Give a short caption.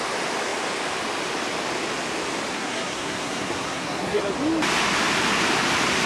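Water rushing through the gates of a river dam and churning over the concrete baffle blocks below.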